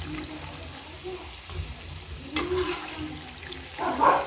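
Kakara pitha deep-frying in hot oil in a kadai, a steady sizzle. A sharp click comes a little past halfway, and near the end a short, louder burst of noise as a ladle goes in to turn the dumplings.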